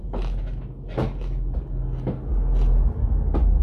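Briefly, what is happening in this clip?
Close-up biting and chewing of a homemade spring roll filled with kale, raw onion and barbecue brisket.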